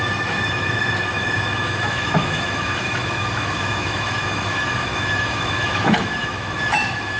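Brake lathe resurfacing a brake rotor, running with a steady metallic whine made of several held tones. A few short metal clinks of a brake tool being fitted into a caliper come about two, six and six and a half seconds in.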